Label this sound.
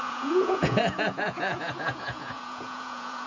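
hair dryer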